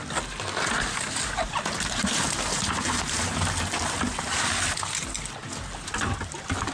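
Two plastic buckets of fish, mullet and sheepshead, tipped out onto a beach of crushed shells: fish slapping and sliding out, with shells crunching and clattering underfoot and under the fish. A steady run of sharp clicks and knocks, busiest about half a second in and again about four seconds in.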